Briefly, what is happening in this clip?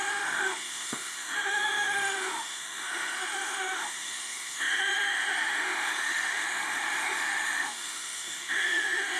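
Alpaca screaming in protest while held down for shearing.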